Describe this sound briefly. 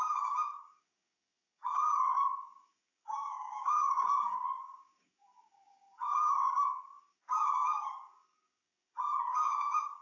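Zebra dove (perkutut) cooing: a string of short coo phrases, often two in quick succession.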